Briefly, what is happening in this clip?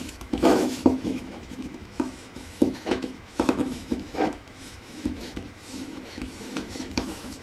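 A sheet of printer paper being folded and creased by hand.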